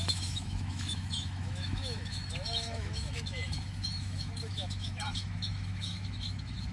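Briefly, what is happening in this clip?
Men's voices calling out at a distance as they run with the bulls, over a steady low hum.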